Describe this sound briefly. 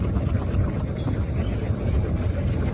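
Several guinea pigs chewing and tearing fresh grass up close: a continuous stream of small crunching clicks over a steady low rumble.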